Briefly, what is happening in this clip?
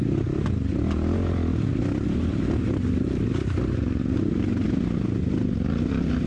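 Kayo T4 250 dirt bike's engine running at low, uneven throttle while the bike picks its way through a muddy rutted trail.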